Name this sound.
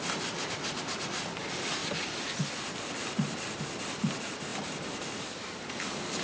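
cloth wiping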